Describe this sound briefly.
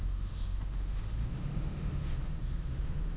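Steady low rumble of a truck's engine and road noise heard from inside the cab while driving, with a few faint, short high chirps over it.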